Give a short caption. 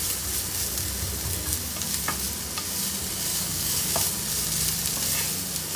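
Onion rings and green capsicum strips sizzling as they sauté in a pan, stirred with a wooden spatula, with a few short scrapes of the spatula against the pan.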